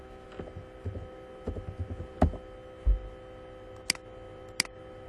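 Computer mouse and keyboard being worked: soft thuds in the first few seconds, then two sharp clicks about four and five seconds in, over a steady electrical hum.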